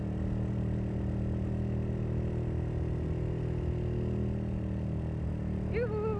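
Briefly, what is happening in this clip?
Suzuki Thunder 125's single-cylinder four-stroke engine running under throttle on the move.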